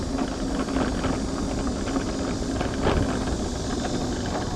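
Steady road and engine noise inside a moving vehicle, with a low, even hum.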